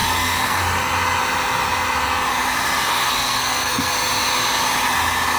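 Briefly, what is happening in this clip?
Electric heat gun blowing a steady stream of hot air, heating a new RC two-stroke engine's cylinder so the 3-in-1 oil soaks in during break-in.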